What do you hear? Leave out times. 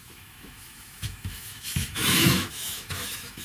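Woodworking tool sounds.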